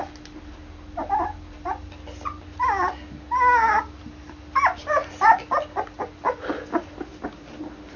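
Akita puppies whining and yipping while play-fighting. There are a few short squeaks, then two longer whines about two and a half and three and a half seconds in, then a quick run of short yips through the second half.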